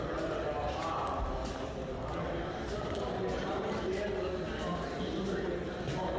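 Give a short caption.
Indistinct voices of people talking in the background of a large indoor space, none of it clear enough to make out, with faint scattered knocks and steps.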